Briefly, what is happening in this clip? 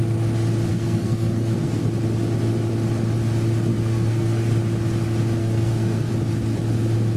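Small motorboat's engine running steadily under way.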